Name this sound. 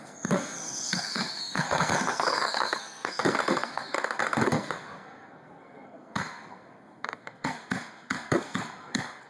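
fireworks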